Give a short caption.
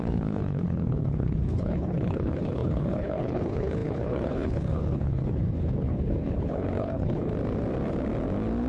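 KTM 450 SMR supermoto's single-cylinder four-stroke engine, heard from the rider's helmet.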